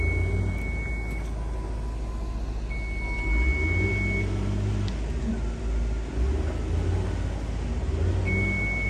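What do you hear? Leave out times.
A heavy machinery engine runs with a steady low rumble, its note rising and falling. A warning beeper sounds about seven long single-pitch beeps at uneven spacing.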